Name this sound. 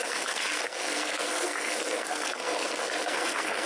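deep frying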